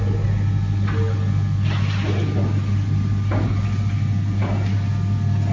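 Steady low hum of room noise, with four or five brief, faint sounds rising over it.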